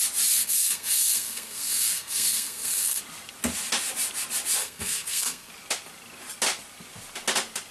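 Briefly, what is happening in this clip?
Rustling and rubbing of packaging and handling noise as a newly unboxed Samsung laser printer is worked over, with a sharp knock just after it begins and scattered clicks and taps later.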